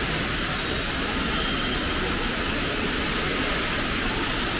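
Steady, even hiss of background noise in the aviary, with a faint short high chirp about one and a half seconds in.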